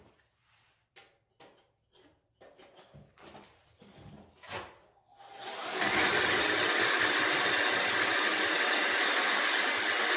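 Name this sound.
power tool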